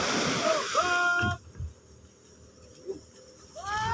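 Surf breaking on a beach as a steady rush of noise, with men's voices calling out over it, one of them a long held shout. The sound drops away abruptly about one and a half seconds in, leaving only faint sounds until voices come back near the end.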